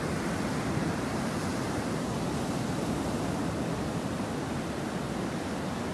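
Rough sea surf: waves about 1.2 to 1.5 metres high breaking continuously onto a sandy shore, a steady rushing wash with no let-up.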